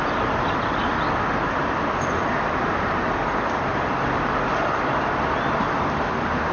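ScotRail Class 158 diesel multiple unit's underfloor diesel engines running as the train comes in slowly over the points: a steady low rumble with no sharp events. A few short, faint high chirps sound now and then above it.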